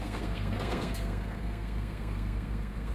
Taipei city, Taiwan - Road construction
13 November 2012, ~11:00